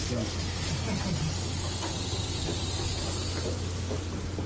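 Meat sizzling on a gas tabletop barbecue grill under low chatter of diners, with a steady low hum and one sharp click about one and a half seconds in.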